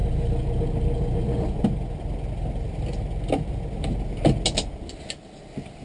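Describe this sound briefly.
Moskvich 408's four-cylinder engine heard from inside the cabin.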